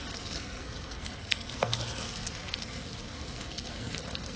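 Scattered small clicks and crackles from food being stirred in a frying pan, over a steady low background rumble.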